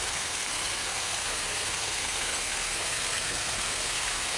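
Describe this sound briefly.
Small waterfall splashing steadily as thin streams of water spill over mossy rocks into a shallow pool; an even, hissy rush with no change.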